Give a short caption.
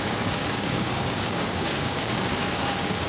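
Steady even hiss with a faint, thin, steady high tone running through it, and no voice.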